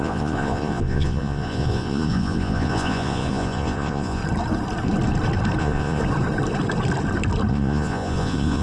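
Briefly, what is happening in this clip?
Underwater noise picked up by a dive camera in its housing: a continuous water rush that swells and eases, with the bubbling of a scuba diver's exhaled breath.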